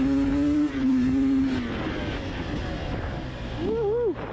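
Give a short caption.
Husqvarna TE 300 Pro two-stroke enduro engine under hard acceleration, its pitch sweeping up and holding high in four bursts of throttle.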